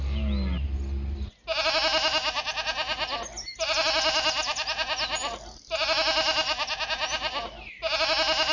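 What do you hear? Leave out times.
Goats bleating.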